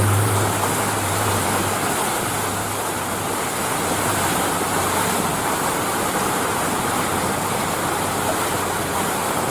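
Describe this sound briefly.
Steady outdoor ambient noise, an even hiss with no distinct events, like wind or rushing water.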